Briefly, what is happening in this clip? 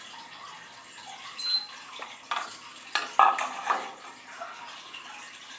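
Water in a stainless steel hydrographic dip tank running and lapping steadily as a printing film is laid onto its surface.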